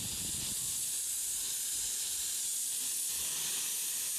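Narrow-gauge Decauville steam locomotive standing with steam blowing out low at the front by its cylinders: a loud, steady hiss.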